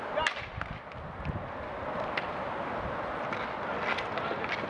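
Inline roller hockey play: skate wheels rolling and scraping on the rink floor, with sharp clacks of sticks and puck, the loudest about half a second in.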